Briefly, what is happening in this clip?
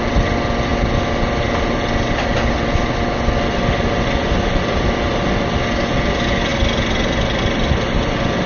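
Steady engine hum: several unchanging tones over a low rumble, with no rise or fall in pitch.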